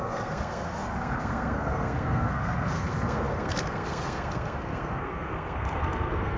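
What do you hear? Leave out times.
An airplane flying over.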